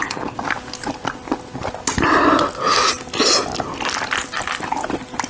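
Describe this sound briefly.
Close-miked slurping and chewing of spicy ramen noodles, picked up by a clip-on microphone on the eater's shirt. Many short wet mouth sounds.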